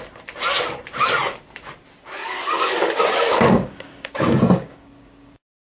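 Small electric drive motors of a homemade cardboard remote-control monster truck whining in short bursts that rise and fall in pitch as it climbs over sofa cushions, with two louder, deeper bumps a little after the middle. The sound cuts off suddenly near the end.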